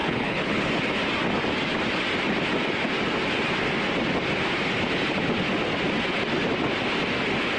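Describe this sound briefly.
Steam-hauled passenger train running along the track, heard from an open coach window: a steady rush of wheel and rail noise, with wind on the microphone.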